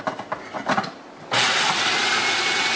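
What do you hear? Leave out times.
Cheetos rattling into a plastic food processor bowl and the lid and pusher clicking into place.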